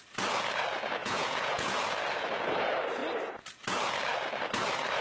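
About six gunshots fired at uneven intervals during a wild boar hunt, over a loud continuous rushing noise.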